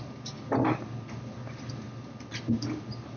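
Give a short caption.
Scattered small clicks and rattles.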